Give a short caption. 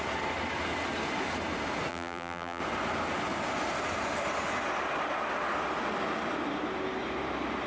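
Great Western Railway High Speed Train pulling away past the platform: the coaches roll by with steady wheel and rail noise.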